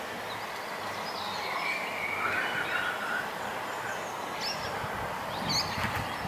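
Outdoor town ambience: a steady background hiss with a few short, high chirps, with more chirps near the end.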